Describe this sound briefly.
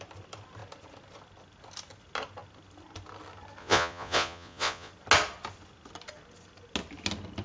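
Plastic clicks and snaps as the hard disk and RAM compartment door of an Acer Aspire V3 laptop is worked loose and pried off.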